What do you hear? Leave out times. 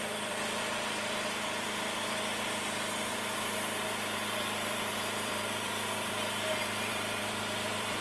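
Wood-Mizer portable band sawmill running steadily as the band blade cuts into a large cherry log: the engine's hum with the blade's hiss in the wood.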